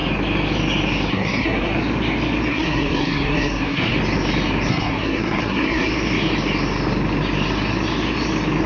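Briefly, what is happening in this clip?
Crane truck's engine running steadily at idle, a constant low rumble.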